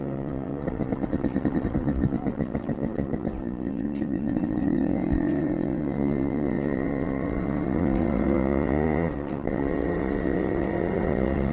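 Yamaha RX100's two-stroke single-cylinder engine held at high revs while the rear wheel spins in the dirt, the pitch sweeping up and down as the throttle is worked, with a short dip and pick-up about nine seconds in.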